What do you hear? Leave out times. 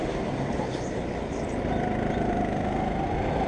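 Go-kart engine running hard, heard from on board the kart, its pitch rising and falling as the driver lifts and accelerates through the corners. A few sharp clicks or knocks come through over the engine.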